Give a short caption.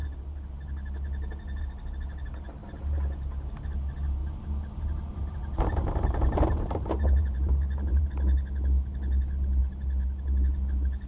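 Riding a Doppelmayr chairlift: a steady low rumble and wind on the microphone from the moving chair.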